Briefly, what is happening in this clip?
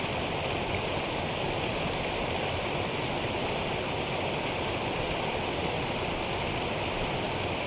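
Small stream cascading down over rocks: a steady noise of running water.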